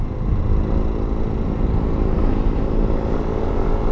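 Yamaha NMAX scooter's single-cylinder engine running steadily at cruising speed, under a heavy low rumble of wind and road noise.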